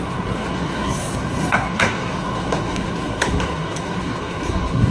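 Stainless-steel tableware clinking on a thali plate: two sharp clinks close together about two seconds in, and another about a second and a half later, over a low steady background hum.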